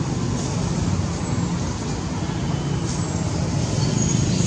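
Steady low rumble of motor traffic, with a faint high tone near the end.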